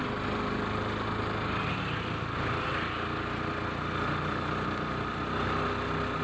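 Steady running of a vehicle's engine, with road noise and a faint steady whine, heard from inside the cab while it drives along.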